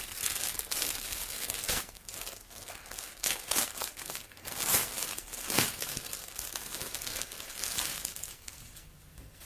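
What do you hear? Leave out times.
Plastic wrapping crinkling and rustling as a new T-shirt is taken out and handled.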